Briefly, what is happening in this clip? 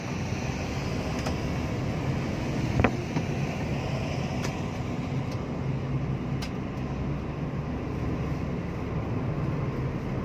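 Car interior noise as the car pulls away and gathers speed on an expressway.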